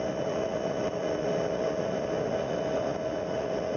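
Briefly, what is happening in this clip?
Steady jet engine and airflow noise inside an airliner cabin while climbing out after takeoff, with a constant humming tone over the rush of air.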